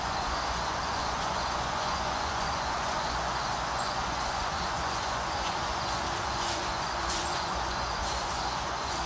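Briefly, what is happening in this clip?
Insects chirping in a steady, rapid pulsing chorus over faint, even background noise with a low rumble.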